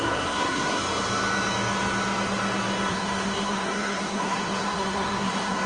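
Cooling fans of a GPU cryptocurrency mining rig whirring steadily, with a low hum and a thin high whine over the rushing air.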